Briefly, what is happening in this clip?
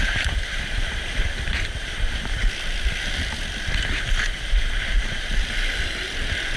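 Fat bike's wide tyres rolling over packed snow: a steady crunching hiss with many small clicks and rattles from the bike. A low wind rumble sits on the handlebar-mounted mic.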